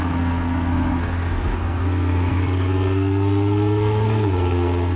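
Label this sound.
car exhaust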